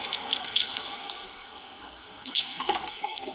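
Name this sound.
computer keyboard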